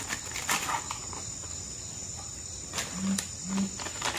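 Crickets trilling steadily, one high continuous tone, under a few faint clicks.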